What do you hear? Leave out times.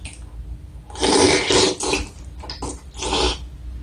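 A man eating spoonfuls of sundaeguk meat and broth close to the microphone, with three short noisy bursts of slurping and mouth sounds and quieter chewing between them.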